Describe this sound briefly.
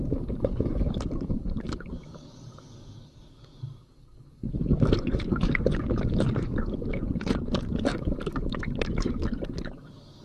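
Open-circuit scuba regulator breathing heard underwater, close to the microphone in a waterproof camera case on the diver's mask strap.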